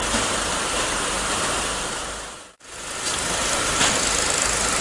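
Steady mechanical running noise of a tyre belt conveyor line, with a hiss over it. About three seconds in it fades out to silence and straight back in.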